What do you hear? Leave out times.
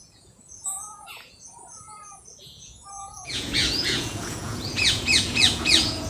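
Birds chirping, with a few metal knocks and scrapes from a slotted spoon stirring potato and eggplant pieces in a kadhai.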